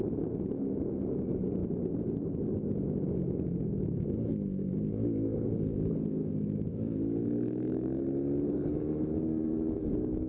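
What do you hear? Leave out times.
Yamaha Factor 150's single-cylinder four-stroke engine under way with wind rush.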